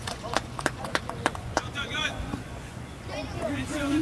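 Sharp, irregular clicks several times a second through the first half, then distant voices calling out across a soccer field from about two seconds in.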